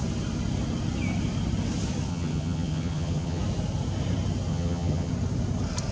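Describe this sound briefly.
Steady low rumble of outdoor background noise.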